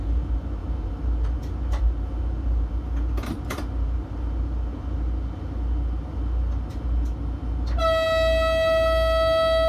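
Train cab rumbling steadily as it rolls along the track, with a few sharp clicks. About eight seconds in, the train's small horn sounds one steady high note for over two seconds as a warning to a moose on the track; it is weak because the larger horn is frozen solid with snow and ice.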